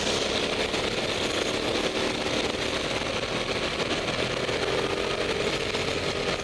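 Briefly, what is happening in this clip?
Go-kart engine running under the driver, revving up and falling back again and again through the bends, with tyre squeal on several corners.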